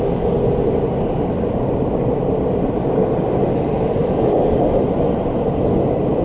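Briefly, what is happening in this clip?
Tokyu 5050 series electric commuter train running through a subway tunnel, heard from inside the car: a steady loud rumble with a hum that slowly falls in pitch.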